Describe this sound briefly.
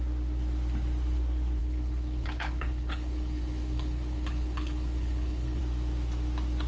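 Metal spoon scraping and tapping against the inside of a soy-marinated crab's shell, scooping the innards into rice.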